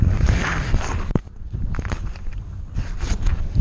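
Rustling and shuffling of parachute harness, lines and canopy fabric as tandem skydivers sort out their gear on the grass. A single sharp click, like a buckle or clip, comes about one and a half seconds in.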